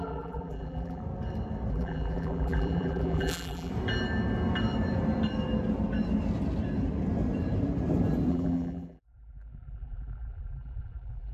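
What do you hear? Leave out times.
Several different locomotive horns sound in turn over the rumble and rail noise of passing trains.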